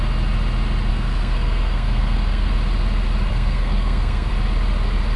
dresden, main station, track 2, regio train departure
regio train - diesel engine sound, waiting and departure
soundmap d: social ambiences/ in & outdoor topographic field recordings